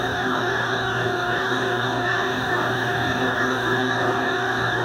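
Steady low electrical hum over a faint hiss.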